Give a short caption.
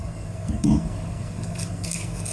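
Kitchen knife cutting red onions on a wooden chopping board: about eight separate knocks of the blade going through onto the board, spaced unevenly with pauses between, over a steady low hum.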